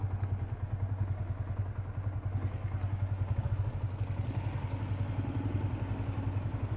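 Motorcycle engine idling steadily, a fast even low pulsing.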